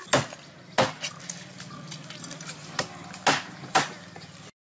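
Knife chopping into a tilapia on a wooden cutting board: five sharp, loud knocks, two in the first second and then three about half a second apart later on.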